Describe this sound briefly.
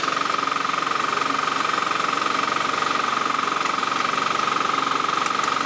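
Engine of a mini crawler air-blast power sprayer running steadily, with a steady high whine over it.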